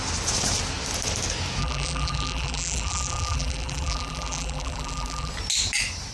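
Handheld training clicker pressed and released: two sharp clicks about a quarter second apart, the signal to the hen that a mealworm treat is coming. Before it come four short, evenly spaced beeps about a second apart.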